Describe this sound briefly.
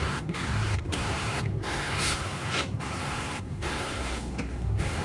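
Hand-pump garden sprayer misting solvent onto greasy metal in many short hissing bursts, each broken off by a brief pause.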